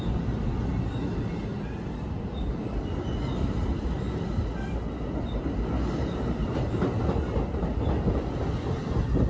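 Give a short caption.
NJ Transit MultiLevel double-deck passenger coaches rolling past close by.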